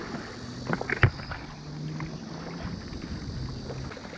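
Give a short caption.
River water lapping and splashing close to the microphone.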